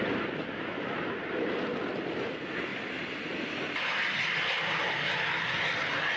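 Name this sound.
jet aircraft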